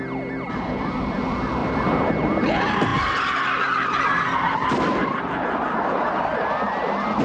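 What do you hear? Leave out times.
Police car sirens wailing and yelping over a high-speed car chase.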